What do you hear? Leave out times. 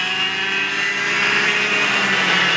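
Racing go-kart engine running at speed as the kart is driven round the track, its pitch rising and falling gently with the throttle.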